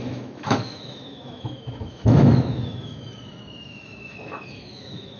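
Two sharp bangs, the second louder, each followed by a faint, high whistle that slowly falls in pitch.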